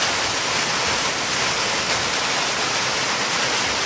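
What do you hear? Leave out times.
Steady, even hiss-like background noise with no distinct events in it.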